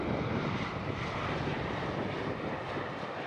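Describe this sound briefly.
Jet airliner passing by.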